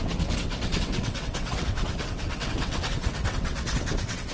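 Narrow-gauge steam train running, heard from an open car behind the locomotive: a fast, even string of sharp beats, several a second, over a heavy low rumble. The locomotive is working hard, throwing thick black smoke.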